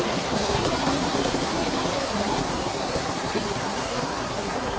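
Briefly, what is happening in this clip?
Sea surf breaking and washing over shore rocks.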